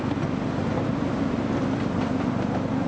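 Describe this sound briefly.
Miniature railway train running steadily along the track, heard from on board: a continuous drone of the locomotive and wheels at an even level.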